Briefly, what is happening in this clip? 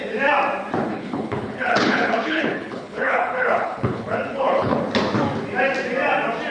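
Indistinct voices of players and onlookers echoing in a gymnasium, with a basketball thudding on the court floor several times at irregular intervals.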